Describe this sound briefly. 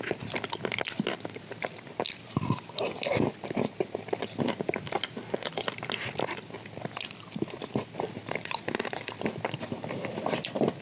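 Close-miked crunching and chewing of baked edible clay chunks ("shortbread" clay): sharp, irregular crunches as pieces are bitten and broken down, between softer chewing.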